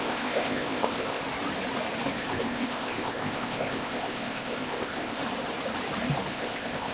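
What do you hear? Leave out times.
Shallow rocky stream running steadily over stones, a constant rushing of water.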